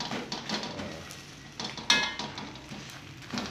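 Metal spatula scraping and knocking against a wok while an omelette fries, with one loud ringing clank about one and a half seconds in. Light sizzling of the egg in oil underneath.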